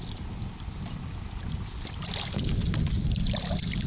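Steady low rumble of wind on the action camera's microphone as the kayak drifts, with a few faint water splashes and clicks in the second half as a hooked peacock bass is brought up beside the kayak.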